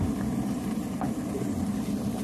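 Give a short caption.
Tofu frying in oil in a frying pan on a portable gas burner: a steady sizzle.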